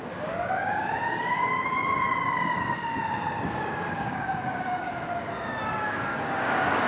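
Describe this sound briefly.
Siren on a Pierce fire truck responding, wailing in long glides.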